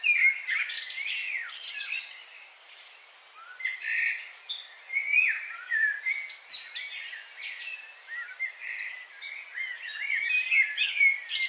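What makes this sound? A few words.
bird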